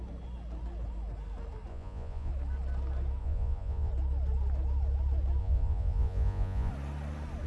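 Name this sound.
police siren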